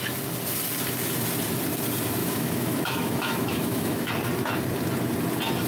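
Metal spatula scraping and clanking against a wok as celery and cuttlefish are stir-fried, with several sharp strokes in the second half, over a steady frying hiss.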